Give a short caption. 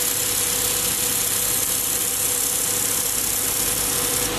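Handheld laser welder working carbon steel plate: a steady hiss and crackle with a constant hum underneath. The noise changes character abruptly several times.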